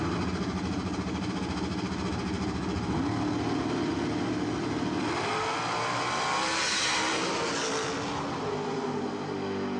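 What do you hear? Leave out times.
Drag racing cars running at full throttle down the strip, engine pitch climbing in steps.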